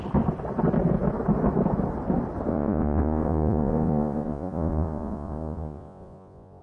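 Thunder rumbling and crackling, then fading away over the last couple of seconds.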